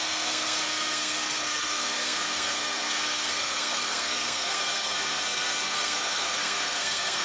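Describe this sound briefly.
Vevor R2103 1100 W portable metal-cutting bandsaw running with a steady whine as its blade cuts slowly through a 50 mm round bar of hard turning steel, fed only by the saw's own weight. The motor is not labouring.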